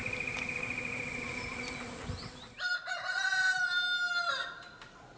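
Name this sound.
rooster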